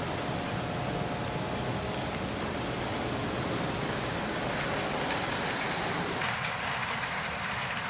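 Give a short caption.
Gleaner S97 combine harvesting corn, with a tractor and grain cart working alongside: a steady, loud noise of engines and harvesting machinery with no clear rhythm. Its character changes abruptly several times.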